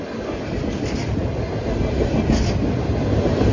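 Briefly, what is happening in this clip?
Freight cars rolling past close by: a steady rumble of wheels on rail with a clickety-clack and sharp metallic clicks now and then.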